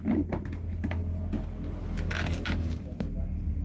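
Plastic jar and its perforated plastic lid being handled as the lid is taken off: light plastic clicks and rustling, busiest about two and a half seconds in, with a sharp click a little after three seconds.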